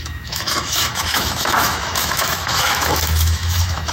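Pages of a hardcover picture book being turned and a large fold-out page opened out: soft paper rustling and crinkling with a few light taps and scrapes.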